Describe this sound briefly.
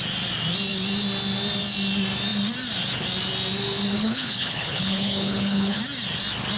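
Concrete poker vibrator running steadily with a constant hum while its head is worked through wet concrete.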